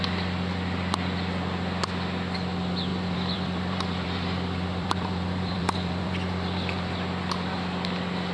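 Tennis balls being struck and bouncing on a hard court: sharp pops about seven times at irregular intervals, over a steady low hum, with a few bird chirps.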